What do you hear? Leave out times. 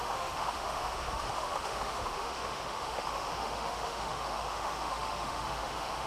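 Steady rush of running water in a fish-hatchery rearing pond area.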